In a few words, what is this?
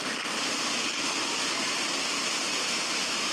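motor vehicle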